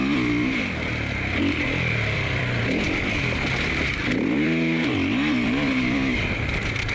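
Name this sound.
motorcycle engine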